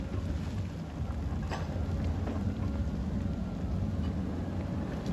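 Komatsu D85EX bulldozer's diesel engine running steadily under load as it pushes earth and rock, a low rumble mixed with the noise of loose rock and soil. There are two sharp knocks, one just after the start and another about one and a half seconds in.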